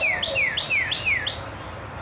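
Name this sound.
bird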